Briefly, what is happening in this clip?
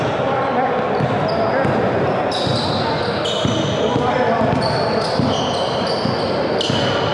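Indoor basketball game in a large, echoing gym: players' voices overlapping.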